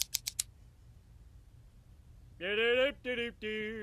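Scissors snipping hair five times in quick succession. About two and a half seconds in, a high voice holds a few drawn-out notes that step up and down in pitch.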